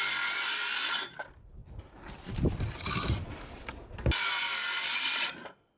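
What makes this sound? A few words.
circular saw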